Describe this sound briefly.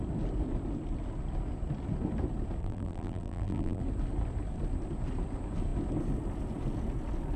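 Bicycle tyres on a Trek Domane AL rolling over the planks of a wooden boardwalk with a heavy, steady rumble.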